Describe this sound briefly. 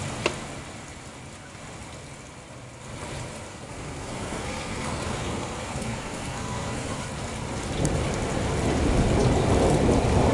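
Steady rain falling outside a window.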